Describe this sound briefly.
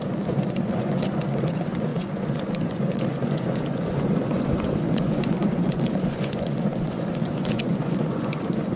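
Wood fire burning in a fireplace: a steady low rush of flame with irregular crackles and sharp pops, a few of them louder than the rest.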